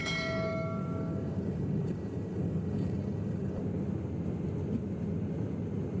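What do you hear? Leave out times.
Outrigger fishing boat's engine running steadily.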